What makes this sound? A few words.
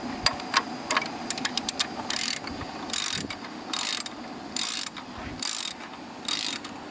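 ratchet wrench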